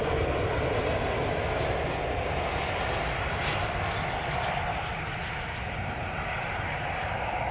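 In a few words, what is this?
jet airliner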